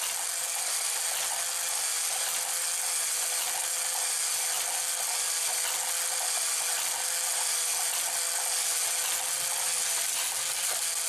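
Motorized spiral lift of a Hot Wheels Power Tower running steadily: its plastic gears and spiral give a constant whine over a dense mechanical chatter as it carries cars up the tower.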